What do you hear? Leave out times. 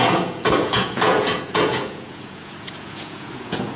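Metal künefe pan and utensils clanking on the stove as the pan is handled and turned over the low flame.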